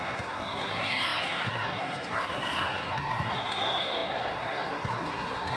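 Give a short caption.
Volleyball hall din: many voices of players and spectators calling out and talking at once, with ball hits and thuds on the court, echoing in a large hall. Short high squeaks, typical of shoes on the court, come through at intervals.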